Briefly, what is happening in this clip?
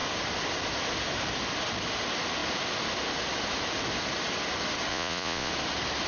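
Steady rush of water pouring over a lowhead dam spillway, an even roar with no breaks.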